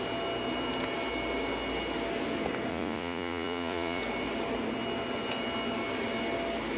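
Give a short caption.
Shark upright vacuum cleaner running steadily while pushed over carpet, a constant rushing hum with a steady whine in it. A few sharp ticks are scattered through it.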